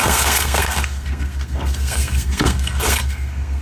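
Paper banknotes rustling as a small stack is handled and counted by hand, with a few sharp flicks and snaps about two and a half seconds in. A steady low hum runs underneath.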